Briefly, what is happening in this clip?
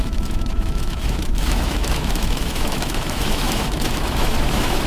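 Rain striking a moving car's windshield and body, with a scatter of drop ticks over a steady low rumble of road and engine noise.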